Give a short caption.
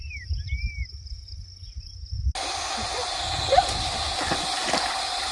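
Wind rumbling on the microphone over a steady trill of crickets and a few short bird chirps.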